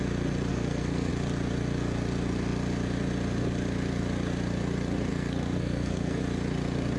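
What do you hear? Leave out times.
Troy-Bilt Vortex 2890 three-stage snowblower engine running steadily under load while clearing snow.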